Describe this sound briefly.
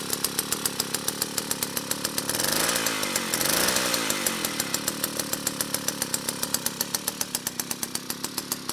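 Vintage 1950 Stihl BL chainsaw's 125 cc single-cylinder two-stroke engine running steadily at idle.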